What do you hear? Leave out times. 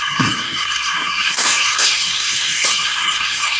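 Metal spatula clinking against a steel wok, about five sharp clinks.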